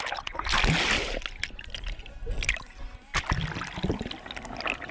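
River water splashing and sloshing around a camera held at the surface, with a loud splash about a second in and smaller splashes and knocks after it.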